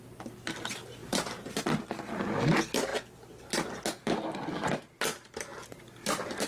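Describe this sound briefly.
Tech Deck fingerboard clicking and clacking irregularly against hard surfaces, with a few short scraping rolls in between.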